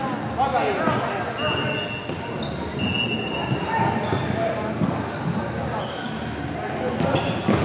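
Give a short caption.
Futsal game on a hardwood gym floor: the ball repeatedly thuds off the floor and players' feet.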